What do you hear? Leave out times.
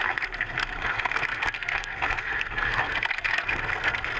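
Mountain bike descending fast on a dirt forest trail: the knobby front tyre rumbles over the ground and the bike rattles, with frequent sharp knocks from bumps and roots.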